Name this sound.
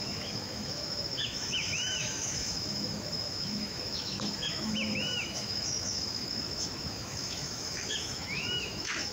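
birds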